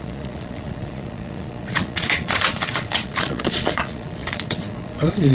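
A deck of tarot cards being shuffled by hand: a soft rustle at first, then a run of quick, crisp card snaps from about two seconds in. A short sung-out "ooh" from a man's voice comes right at the end.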